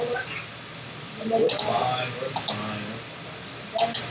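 Computer mouse clicking: two pairs of quick clicks, the second pair just under a second after the first, over near silence.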